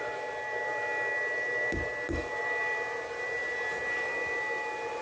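Two sharp knocks about a third of a second apart, the second louder, over a steady high-pitched whine and hum.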